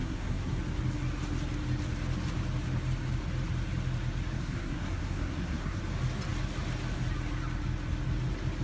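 Motorboat engine running steadily as the bowrider cruises, a constant low drone over an even rush of water and air.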